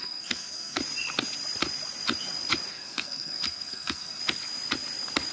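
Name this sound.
mortar and pestle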